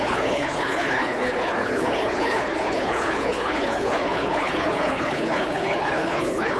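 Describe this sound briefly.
Crowd chatter of children and adults, many voices talking at once in a large gymnasium hall, steady throughout with no single voice standing out.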